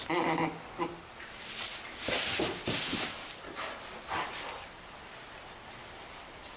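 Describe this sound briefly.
A horse giving two short, low pitched calls, like a mare nickering to her newborn foal.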